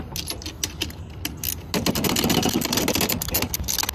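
Small hand wrench clicking and clinking against the nuts and steel awning bracket as the mounting nuts are tightened by hand, a run of quick metal clicks that gets busiest and loudest about halfway through.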